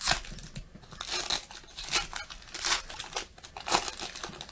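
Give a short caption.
Foil wrapper of a 2019 Panini Prizm football trading-card pack being torn open and crinkled by hand.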